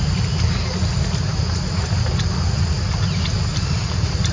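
Outdoor ambience: a steady high-pitched insect drone over a low, steady rumble, with a few faint ticks.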